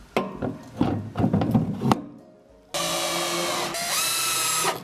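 A few clinks and knocks of metal parts being fitted together. Then a cordless drill drives a screw into wood for about two seconds, its motor pitch stepping up partway through before it stops.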